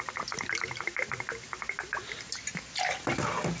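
Pisco pouring from its bottle into a metal jigger: a faint, rapid run of small glugging ticks that stops about three seconds in.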